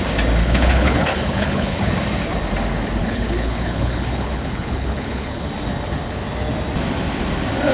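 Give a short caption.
Electric city trams running through a street junction: steel wheels rumbling and clattering on the rails, mixed with passing car traffic.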